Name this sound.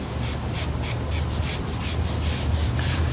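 paintbrush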